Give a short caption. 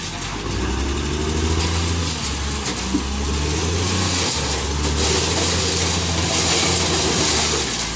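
Caterpillar 938G wheel loader's diesel engine working, its speed rising and falling.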